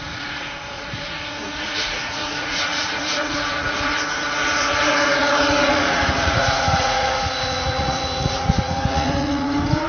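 Electric Extreme Flight MXS aerobatic model plane's motor and propeller whining steadily, getting louder as it passes close by around the middle. The pitch steps up about nine and a half seconds in, then drops sharply near the end.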